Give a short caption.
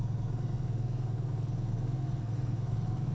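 LG AiDD DirectDrive 9 kg front-loading washing machine running steadily with a low hum and a faint steady whine, the drum turning slowly with water in it. This is during the 1100 rpm intermediate spin phase, which the load's imbalance holds back.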